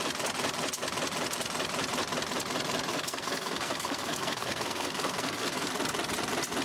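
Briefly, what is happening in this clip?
Cut-away Ford Model A four-cylinder flathead engine running steadily, with a rapid, even mechanical clatter.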